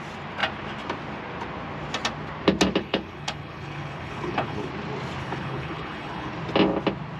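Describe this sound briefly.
Loose glass door-window pane clicking, knocking and scraping against the bare sheet-metal door frame as it is worked down into a mini truck's door.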